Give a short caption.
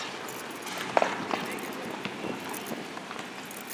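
Outdoor ambience on a concrete boardwalk: a steady background murmur with scattered, irregular sharp clicks and knocks.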